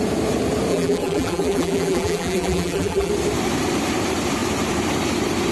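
Tractor-driven Bhai Bhai mustard threshing machine running at a steady pace as dried mustard plants are fed into it: a loud, even machine noise from the engine and the threshing drum.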